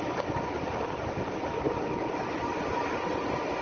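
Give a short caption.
Vintage narrow-gauge electric train running along the track, heard from an open carriage window.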